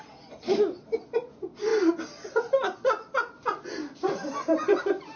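Hearty laughter: a fast run of short laughing bursts, several a second, starting about half a second in and breaking off just before the end.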